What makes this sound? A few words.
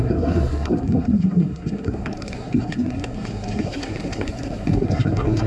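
scuba bubbles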